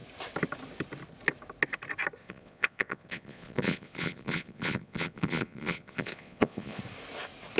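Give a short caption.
Hand-turned ratcheting Torx driver clicking in several quick, regular bursts with short pauses between, as self-tapping screws are backed out of a plastic trim panel.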